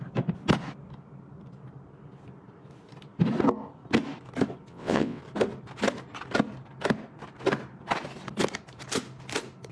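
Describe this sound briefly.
Close-up handling noises of tidying a cabinet: plastic containers and packets being set down and shifted, with sharp taps and knocks at irregular intervals.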